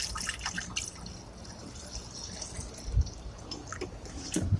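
White vinegar dribbling and dripping from a plastic gallon jug held to the end of an exhaust pipe, faint, with scattered small ticks and a soft bump about two and a half seconds in.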